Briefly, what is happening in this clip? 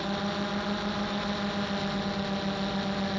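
DJI Phantom 1 quadcopter's four brushless motors and propellers in flight, picked up close by a camera mounted on the drone: a loud, steady hum with a slight throb, its pitch drifting a little as the motors adjust.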